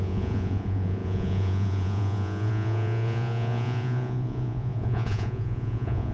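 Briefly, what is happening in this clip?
Onboard sound of the Mercedes-AMG CLA45 race car's 2.0-litre turbocharged four-cylinder engine under racing load, its pitch repeatedly climbing and dropping as the car accelerates, shifts and brakes. Several short, sharp noises cut through the engine note.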